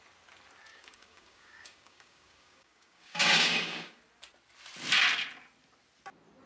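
Crisp fried raw banana pieces tipped from a large strainer ladle into an aluminium colander, twice, each a short rattling rush about a second and a half apart, followed by a single sharp tap.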